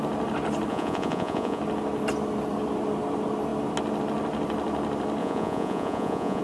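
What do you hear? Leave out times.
Steady mechanical hum inside a car cabin, with a few short, soft kissing smacks scattered through it.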